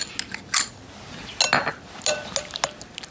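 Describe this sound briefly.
A metal spoon stirring a thick cream marinade in a cut-glass bowl, clinking rapidly against the glass. The bowl rings faintly under the strikes.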